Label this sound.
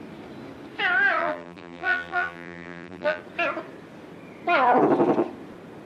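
cat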